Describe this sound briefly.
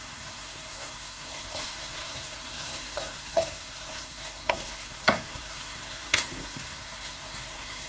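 Diced chicken sizzling in oil in a nonstick frying pan, with a wooden spoon knocking against the pan as it is stirred.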